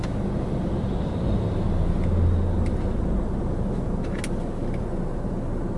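Low steady rumble inside a car cabin, with a few faint clicks of a phone being pressed into a plastic phone case.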